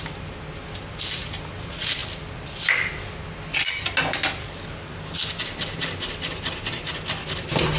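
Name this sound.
knife chopping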